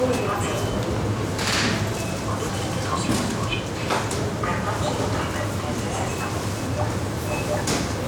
Dornych, Brno-střed, Česko - Walk Through Checkout Lines
Recorded on Zoom H4n + Rode NTG 1, 26.10.
Jihovýchod, Česko, 26 October